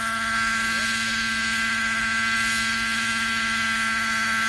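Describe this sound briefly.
Hirobo Freya model helicopter's glow engine and rotors running steadily in a low hover, with a high whine.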